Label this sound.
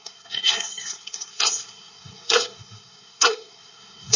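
relay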